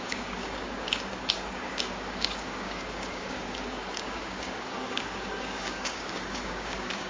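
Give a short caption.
Close-miked mouth sounds of a person eating curry and rice by hand: chewing with frequent short, wet clicks and lip smacks.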